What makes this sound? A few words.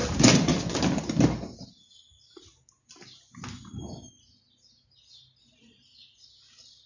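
rustling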